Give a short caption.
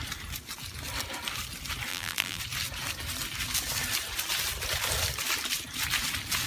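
Bicycle tyres rolling over a leaf-strewn gravel forest track: a steady crackle of many small clicks over a low rumble.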